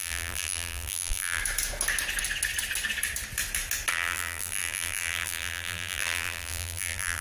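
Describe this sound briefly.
Contemporary chamber ensemble playing a dense scatter of short, high pings and clinks, each ringing briefly.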